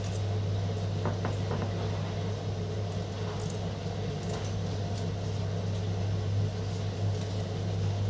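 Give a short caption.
Steady low electric hum of a running kitchen appliance, with a few faint crinkles of pandan leaves being folded by hand.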